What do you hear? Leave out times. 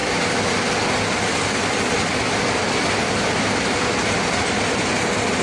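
Steady road and engine noise of a vehicle driving at speed on a highway, with two short horn honks.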